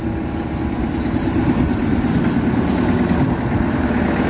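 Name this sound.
excavator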